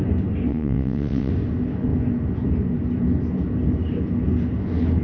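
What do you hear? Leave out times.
Steady low rumble of a moving passenger train heard from inside the carriage, with a few faint clicks over it.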